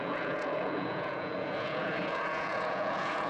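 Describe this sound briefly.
F-22 Raptor's twin Pratt & Whitney F119 afterburning turbofans, a loud continuous jet roar as the fighter manoeuvres with afterburners lit.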